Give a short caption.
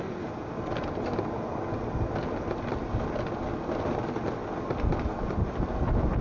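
Yamaha golf cart driving along a wet paved cart path: steady running and tyre rumble.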